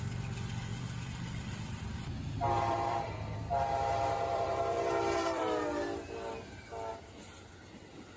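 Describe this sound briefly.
Diesel freight locomotives rumbling past and sounding their air horns.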